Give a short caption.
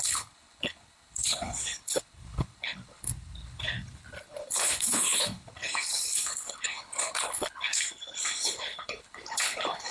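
Chewing and wet mouth sounds of a person eating fried rice, noodles and chilli chicken by hand: irregular smacks and clicks.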